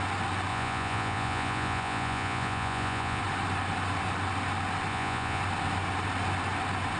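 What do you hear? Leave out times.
Steady drone of a light aircraft's engine and propeller in flight, mixed with wind rushing over the wing-mounted camera.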